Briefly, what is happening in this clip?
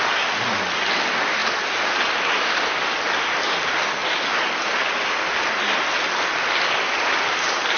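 Audience applauding.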